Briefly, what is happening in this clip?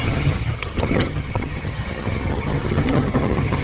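Specialized Stumpjumper Evo mountain bike rolling fast down a dirt trail: a steady low rumble of tyres and wind on the microphone, with sharp clacks and rattles from the bike over bumps.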